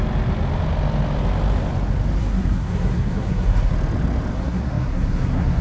Berlin: Vermessungspunkt Maybachufer / Bürknerstraße - Klangvermessung Kreuzkölln ::: 02.12.2010 ::: 19:23